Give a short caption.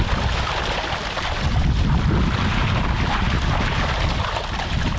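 Wind buffeting the microphone in a low, uneven rumble over steady splashing and sloshing of pond water as people wade and haul a seine net through it.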